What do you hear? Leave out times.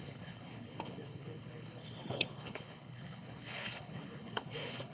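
Scattered light metallic clicks and clinks as a long metal hand tool works at the bolts of a Honda EP 1000 generator's aluminium crankcase.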